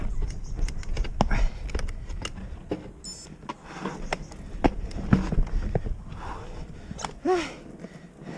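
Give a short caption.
Oggi Cattura Pro mountain bike rattling over rough dirt singletrack: tyres rumbling on the ground with frequent sharp knocks and clatter from the bike as it hits roots and bumps, heard from a camera on the rider.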